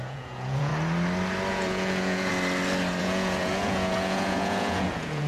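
A small off-road 4x4's engine revs up hard about half a second in and holds high revs as it pulls the vehicle up a steep muddy slope under load. The revs fall away about four and a half seconds in.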